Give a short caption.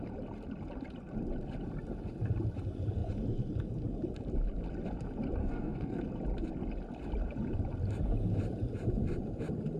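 Scuba diver's regulator breathing underwater: inhalations through the demand valve and bursts of exhaust bubbles rumbling past.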